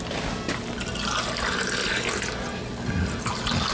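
Hot cocoa tea being poured from a height back and forth between two cups to cool it: faint liquid splashing into an enamel mug, with a few light cup knocks.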